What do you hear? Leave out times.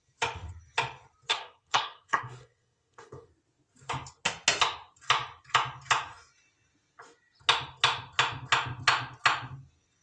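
Kitchen knife chopping green pepper and tomato on a wooden cutting board.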